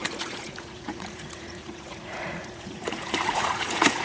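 Pool water splashing and lapping as a swimmer kicks along on a kickboard, the splashing growing louder about three seconds in. A faint steady hum runs underneath.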